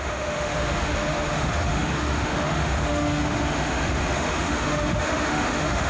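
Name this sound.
garbage truck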